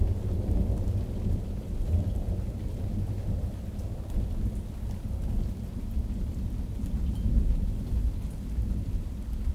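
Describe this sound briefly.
Thunder.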